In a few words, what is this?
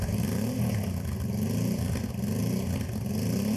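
motorcycle engine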